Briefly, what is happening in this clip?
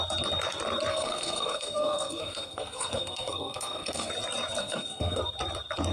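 Wire hand whisk stirring a thick butter-and-flour dough in a glass bowl, its wires clicking and scraping irregularly against the glass.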